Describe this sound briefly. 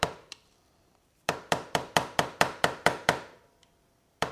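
Rubber mallet tapping a flathead screwdriver against a tab washer to bend its locking tab flat under a motorcycle's front sprocket nut.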